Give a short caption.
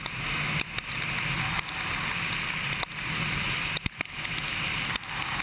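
Kawasaki Ninja sportbike's inline-four engine ticking over quietly.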